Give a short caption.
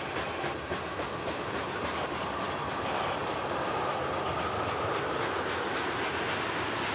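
Freight train cars (covered hoppers and tank cars) rolling past at track speed, their steel wheels clattering over the rail joints in a fast, even rhythm.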